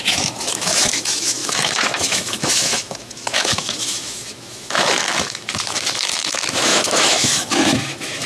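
Hands opening a cardboard product box: cardboard sliding and scraping, and a plastic packet crinkling and rustling, in irregular bursts with a short lull about halfway.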